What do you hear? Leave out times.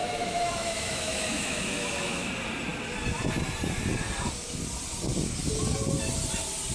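JR West 223 series 2000 electric multiple unit pulling into the platform: a motor whine that falls slowly in pitch as the train slows, over steady wheel and rail noise.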